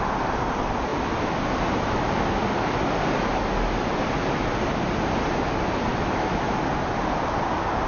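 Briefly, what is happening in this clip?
Steady, unbroken rushing outdoor ambience beside a river lock, with no single event standing out.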